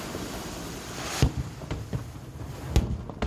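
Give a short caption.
Firework shells bursting in the sky: a string of sharp bangs.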